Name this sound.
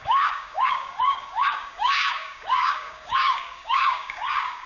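woman's voice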